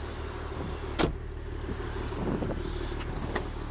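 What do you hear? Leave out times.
Steady low rumble around a car.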